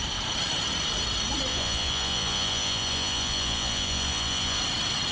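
Steady drone of background machinery: a low hum under a hiss, with several thin, high, whining tones that do not change.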